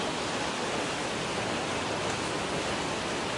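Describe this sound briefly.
Steady rushing of a swollen, flooding river, an even wash of water noise with no breaks.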